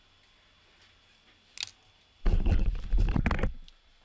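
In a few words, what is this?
handling noise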